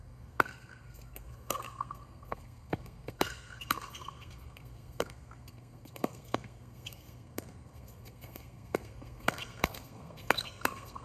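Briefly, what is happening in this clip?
Pickleball rally: sharp pops of paddles striking a plastic ball, mixed with bounces on the hard court.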